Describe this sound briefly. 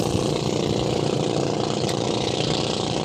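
Small boat's outboard motor running steadily, a constant engine drone.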